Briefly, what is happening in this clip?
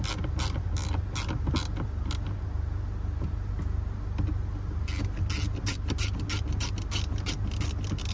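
Hand ratchet driver clicking as it turns screws into plastic console trim.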